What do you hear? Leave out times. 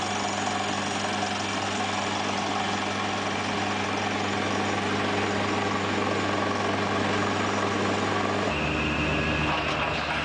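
Atlas Copco ROC L8 surface drill rig's diesel engine running, with the steady, dense noise of the rig drilling into rock.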